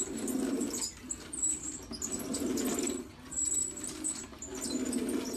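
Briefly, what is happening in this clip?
Wooden-bodied Bissell manual carpet sweeper pushed back and forth over carpet.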